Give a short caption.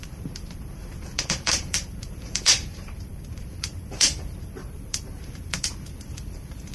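Freshly lit wood fire crackling.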